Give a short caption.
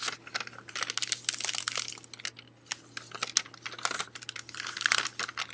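Sheet of Christmas wrapping paper being crumpled, rustled and folded by hand: a continuous run of crisp crackles and crinkles.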